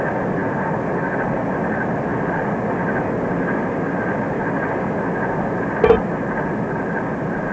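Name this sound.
drone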